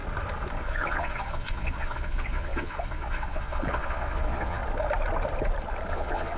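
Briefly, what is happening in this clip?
Underwater ambience picked up through a GoPro Hero 3 Black's waterproof housing.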